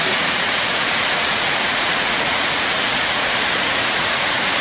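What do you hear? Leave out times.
Steady rush of water from Kurobe Dam's discharge, falling into the gorge below and breaking into spray.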